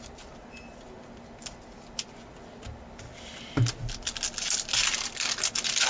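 Foil wrapper of a Panini Contenders basketball card pack crinkling and tearing as it is ripped open by hand, starting about three and a half seconds in and loudest near the end. Before that, only a few soft handling clicks.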